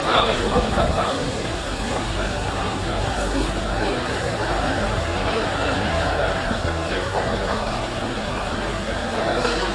Athens. Varvakios Agora - Central meat and fish market.